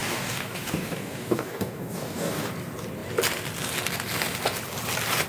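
Plastic bubble wrap crinkling and rustling as hands handle and unwrap a wrapped DVD package, with many small crackles throughout.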